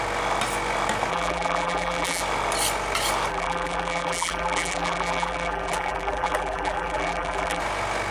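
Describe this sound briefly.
Steel scraper spatulas scraping, spreading and chopping ice cream mix on the metal cold plate of an ice cream roll machine, with irregular sharp taps of the blades on the plate. Under it runs the steady hum of the machine's refrigeration unit.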